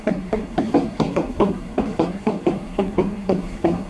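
A rapid run of light taps from a stylus or pen striking a tablet writing surface while drawing and handwriting, about five taps a second.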